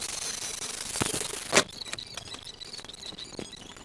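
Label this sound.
power sander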